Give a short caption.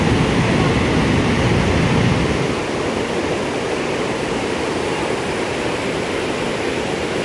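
A mountain stream rushing and cascading over boulders, a steady white-water noise.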